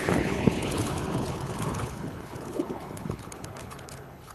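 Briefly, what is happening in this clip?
A car passing on the road.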